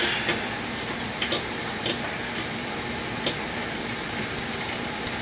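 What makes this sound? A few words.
electrical connector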